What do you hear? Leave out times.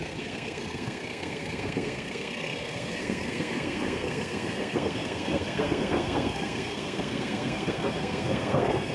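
Tractor diesel engine running steadily, powering the hydraulics that raise a tipper trailer's body.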